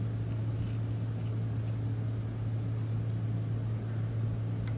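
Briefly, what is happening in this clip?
Old black gasket sealant being scraped off the flange of a steel oil pan: a steady rasping, broken by a few sharp clicks of the tool against the metal. A steady low hum runs underneath.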